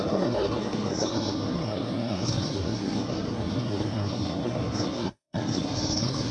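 Low, steady background hiss with a few faint bird chirps. The sound cuts out completely for about half a second a little after five seconds in.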